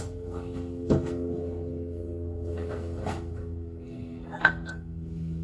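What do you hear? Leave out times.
Metal parts of an NP231 transfer case clanking and clicking as a separated case half is lifted and handled: a few sharp knocks.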